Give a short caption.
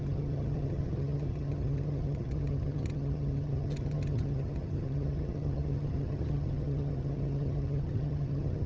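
Truck engine idling steadily, a low rumble heard from inside the cab.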